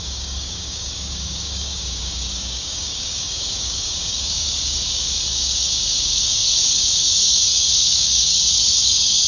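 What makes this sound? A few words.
cicadas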